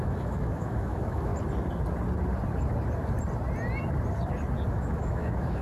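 Steady low outdoor rumble, with two short rising bird chirps about three and a half seconds in.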